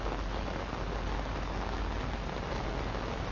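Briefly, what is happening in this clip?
Heavy rain pouring onto paved sidewalk and road, a dense steady hiss of drops on wet pavement.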